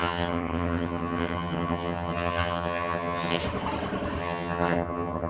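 Oil sizzling as luchi deep-fry in a steel kadai, under a steady low mechanical hum that pulses evenly, like an idling engine.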